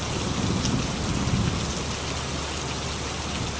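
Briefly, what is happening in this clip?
Steady rain falling, an even hiss.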